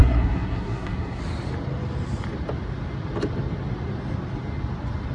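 A single heavy thump about a quarter of half a second in, followed by a steady low background hum with a few faint taps.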